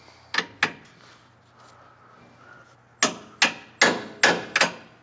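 A hammer tapping on stuck suspension bolts to drive them out of a rear lower control arm's mounts. There are two taps about half a second in, a pause, then five more in a quick run, between two and three a second, near the end.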